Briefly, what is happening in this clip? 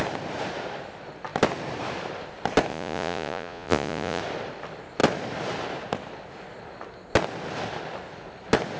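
Black Spot 16's, a 16-shot consumer fireworks cake, firing its shots one after another.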